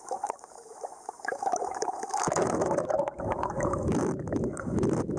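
Water gurgling and sloshing around a camera held at the surface of a spring run, growing to a much louder, low churning rumble about two and a half seconds in.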